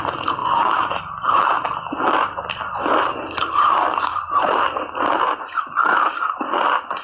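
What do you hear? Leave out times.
Matcha-powder-coated ice being bitten and chewed close to a clip-on microphone.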